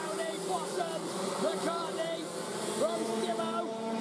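A pack of 125cc TaG two-stroke kart engines racing together, several notes overlapping and rising and falling in pitch as the karts come off and back onto the throttle.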